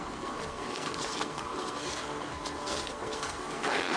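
Nylon camera bag being handled, with faint fabric rustling and light taps, then its zipper being pulled open near the end with a louder rasp.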